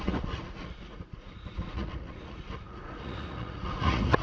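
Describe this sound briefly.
Wind buffeting the microphone over the surf.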